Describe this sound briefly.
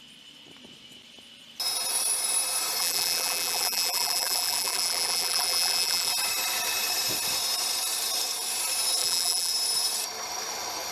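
Restored homemade bandsaw: a few clicks.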